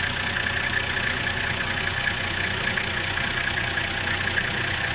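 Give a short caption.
Nissan Y60 Safari's TD42T straight-six turbodiesel idling steadily while still cold in sub-zero temperatures.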